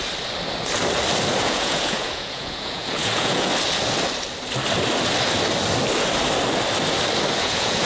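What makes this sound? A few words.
lake waves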